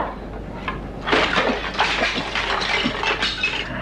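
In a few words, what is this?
breaking glass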